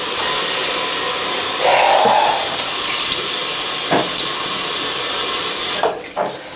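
Bathroom sink tap running into the basin, with a few splashes as water is scooped over the head. The flow stops about six seconds in, leaving a few drips and clicks.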